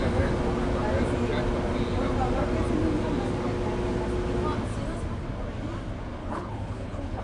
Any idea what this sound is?
Soundscapes > Urban
Public address system announcing arrival to Mezquitán train station in Guadalajara, México.